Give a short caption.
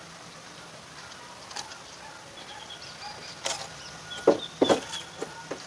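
A precast concrete joist of about 100 kg being hauled by hand along the ground, giving a few scraping knocks.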